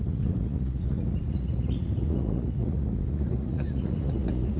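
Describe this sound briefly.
Wind buffeting the camera microphone: a steady, loud low rumble.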